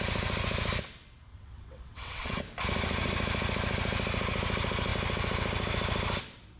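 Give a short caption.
Hydraulic pump of a shop press running in bursts with an even rapid pulse as the ram bears down on a driveshaft stub to press it out of its carrier bearing.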